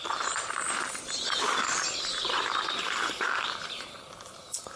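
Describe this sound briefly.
Garden birds chirping and singing.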